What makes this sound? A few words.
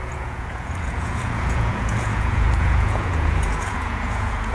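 outdoor ambience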